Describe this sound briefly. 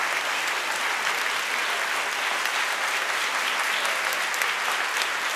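Audience applauding steadily.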